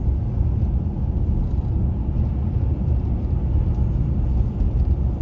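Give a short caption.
Car driving, a steady low road and engine rumble.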